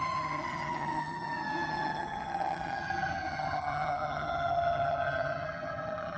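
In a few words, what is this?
siren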